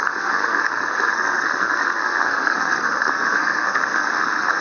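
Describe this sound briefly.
Steady rush of shallow water running over a concrete slope and pouring from a drain culvert.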